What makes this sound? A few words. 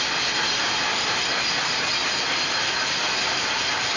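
wire crimping machine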